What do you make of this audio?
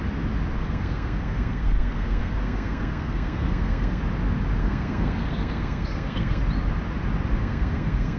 Soundscapes > Nature
STeDe tree birds 11.19am
Recorded with zoom H1 essential
TreeAndBirds, FieldRecording